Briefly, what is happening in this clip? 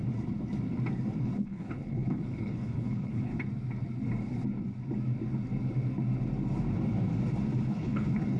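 Nissan GQ Patrol's 4.2-litre six-cylinder diesel engine running steadily, heard from beneath the chassis, with water sloshing and splashing around the tyres as the truck drives through a shallow crossing.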